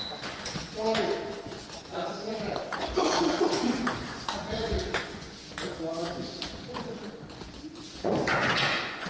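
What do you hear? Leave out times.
A table tennis ball clicking repeatedly off rubber paddles and the table during serve-and-return practice, with people's voices mixed in.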